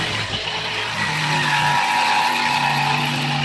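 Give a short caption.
Corded electric jigsaw cutting a long strip from a sheet of marine plywood, its motor running steadily under load.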